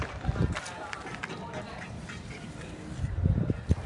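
Steel trowel scraping and patting wet cement mortar along a wall ledge in short strokes, with voices in the background.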